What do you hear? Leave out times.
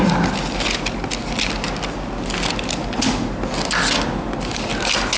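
Pages of a Bible being leafed through and turned.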